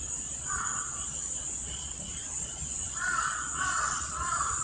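A bird giving harsh calls: one short call about a second in, then a run of repeated calls, about two a second, from about three seconds in, over a steady high hiss.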